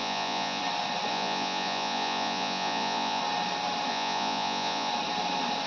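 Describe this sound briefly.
HPE ProLiant DL380 Gen10 rack server's cooling fans running steadily while it boots through its power-on self-test: an even rushing of air with a faint steady whine mixed in.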